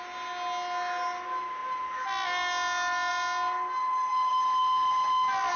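Indian Railways electric locomotive's air horn blowing a very hard, shrill honk that grows louder as the train approaches. One steady tone is held throughout. A chord of higher tones joins it about two seconds in for a second and a half, and again near the end.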